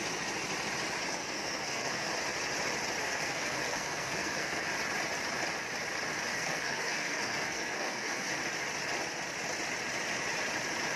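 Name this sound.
corn sheller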